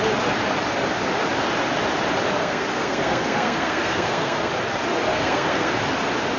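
Steady rushing whir of several air-resistance rowing ergometers, their fan flywheels spinning as the rowers race.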